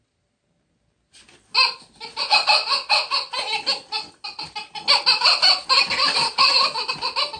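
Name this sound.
laughter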